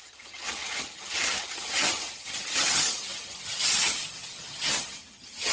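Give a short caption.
Plastic packaging film rustling and crinkling as it is pulled off a newly unboxed appliance, in a long series of irregular swishes.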